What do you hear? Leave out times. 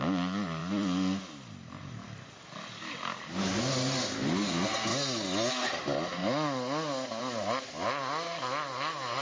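Enduro motorcycle engines revving hard off-road, the pitch climbing and dropping again and again as the throttle is opened and closed.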